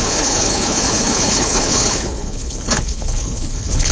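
Suzuki Jimny rolling slowly along a dirt track: a steady low engine and tyre rumble, with a hiss over it that drops away about two seconds in. Short rattling knocks come about three seconds in and again near the end.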